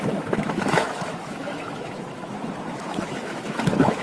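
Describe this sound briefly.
Small waves breaking and washing in over a beach shore.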